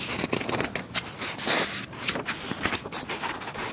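Close rustling and crinkling of paper: book pages being handled and turned, in many quick irregular crackles.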